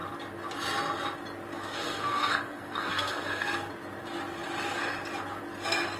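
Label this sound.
utensil scraping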